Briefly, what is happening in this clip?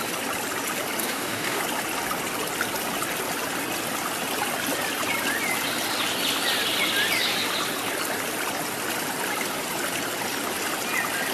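Steady trickling of a stream, with a few faint bird-like chirps now and then.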